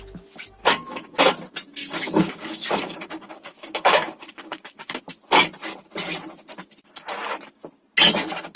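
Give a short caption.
Irregular knocks, clunks and scraping as car tyres are handled and wedged between an upturned fibreglass boat hull and its steel stand.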